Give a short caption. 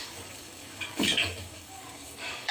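Metal slotted spatula stirring and scraping in a kadai of boiling water with a light sizzle, as semolina is stirred in for upma.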